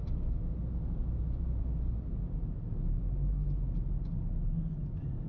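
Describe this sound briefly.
Low, steady rumble of a car's engine and tyres heard from inside the cabin as it rolls slowly through a parking garage, with occasional light clicks and knocks.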